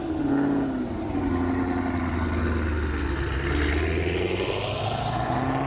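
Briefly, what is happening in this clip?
Cars pulling out one after another and accelerating past, engines revving up and dropping back.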